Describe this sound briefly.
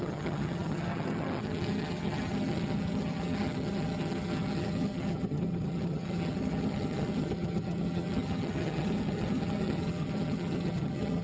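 DJI Phantom 2 quadcopter's electric motors and propellers buzzing in flight, heard from on board.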